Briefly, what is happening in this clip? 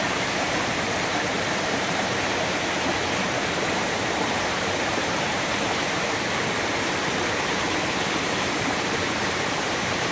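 Steady rush of a flowing stream: an even, unbroken hiss of water with no separate splashes or knocks.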